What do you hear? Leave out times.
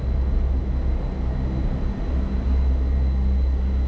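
Gondola lift cabin rumbling steadily as it moves through a lift station, with a thin, steady high whine from the lift machinery.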